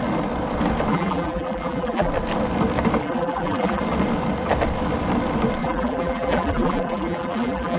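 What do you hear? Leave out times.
A small motor running steadily with a constant hum, over rustling noise, with scattered light clicks and knocks.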